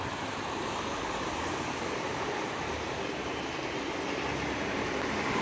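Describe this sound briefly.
City street traffic.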